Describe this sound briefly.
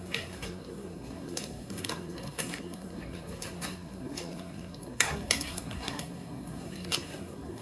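Snow crab clusters being laid by hand into a pot of steaming broth: scattered faint clicks and wet squishes as the hard shells knock together and against the pot, over a steady low hum.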